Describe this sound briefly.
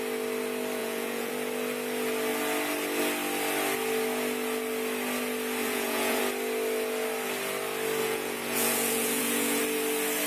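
Gravity-feed spray gun hissing as it sprays clearcoat, over a steady mechanical drone.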